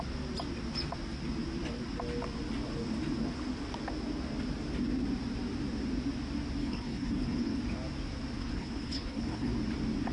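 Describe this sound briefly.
A young red squirrel scolding with short squeaks and chirps at irregular intervals, over a steady high-pitched hiss and a low outdoor rumble.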